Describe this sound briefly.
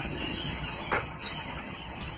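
Scattered light clicks and taps of a soldering iron and wires being handled at the switch stacks of an electromechanical pinball machine.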